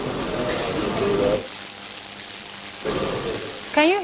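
Indistinct voices and room noise in a large hall. About halfway through it drops to a steady low hum, and the voices return near the end.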